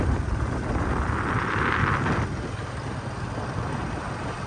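Wind buffeting the microphone of a camera travelling along a road, a steady rushing noise heavy in the low end. A brief louder hiss swells about two seconds in.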